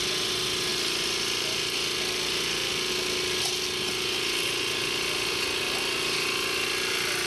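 Electric juice blender motor running at a steady high speed, a constant whining hum with a hiss over it.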